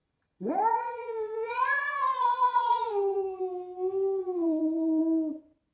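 Orange tabby house cat giving one long, drawn-out yowl of about five seconds, a territorial warning at a rival cat. The pitch climbs sharply at the onset, then sinks slowly, stepping down near the end before it cuts off.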